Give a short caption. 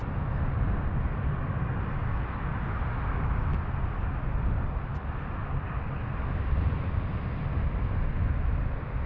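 ShinMaywa US-2 amphibian's four turboprop engines running, a loud steady drone of propellers and turbines.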